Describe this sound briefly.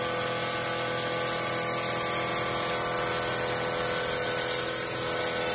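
Three-axis CNC wood turning lathe running, its rough and finish cutters turning a spinning wooden blank. A steady machine hum with several held tones, under a constant hiss.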